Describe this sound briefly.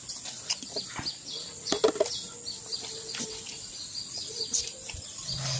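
Scattered light clicks and metal taps of a wrench working on a motorcycle front fork leg, over quiet outdoor background with birds chirping.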